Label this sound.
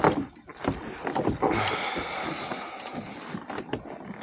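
kayak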